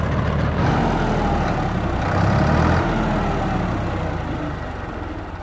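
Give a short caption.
Ford 3600 tractor's diesel engine running steadily under load, driving a seven-foot rotavator through hard ground.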